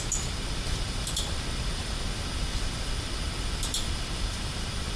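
Computer mouse button clicking three times, each a quick pair of sharp clicks, over a faint low hum.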